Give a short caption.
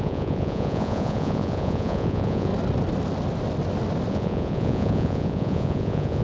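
Steady low drone of a harbour ferry's engines under way, with a faint constant hum, mixed with wind buffeting the microphone.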